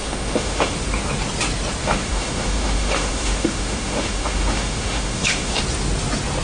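Close-miked chewing of a mouthful of sticky rice and minced buffalo larb, mouth closed, with soft irregular wet clicks and a couple of sharper ones about five seconds in.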